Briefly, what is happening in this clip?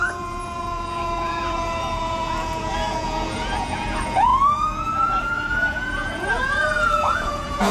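Fire truck siren in a parade. The wail falls slowly in pitch and is pushed back up a few times, mixed with bursts of rapid rising whoops.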